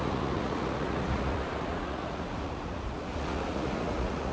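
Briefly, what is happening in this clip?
Surf breaking and washing up the beach in a steady rush, with wind buffeting the microphone.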